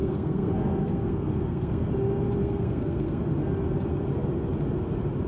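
Steady cabin noise inside a Boeing 737-800 in flight: a low, even rush of airflow and its two CFM56-7B engines, with a faint hum that comes and goes.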